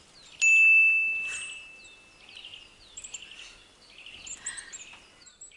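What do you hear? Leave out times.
Scissors snipping through packing tape and plastic wrap on a cardboard box, with packaging rustling, over small birds chirping throughout.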